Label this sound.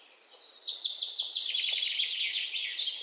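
bird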